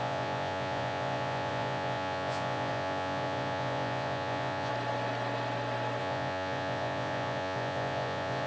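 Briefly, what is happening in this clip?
Reef aquarium equipment running: a steady pump hum with several held tones over the rush of circulating water.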